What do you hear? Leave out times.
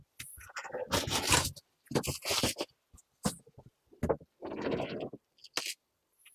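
Packing being pulled out of a large cardboard box: rustling and crinkling of honeycomb kraft-paper wrap, plastic bags and bubble wrap, with cardboard flaps scraping. It comes in irregular bursts.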